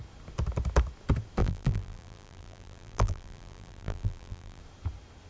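Typing on a computer keyboard: a quick run of keystrokes for about two seconds, then a few single clicks.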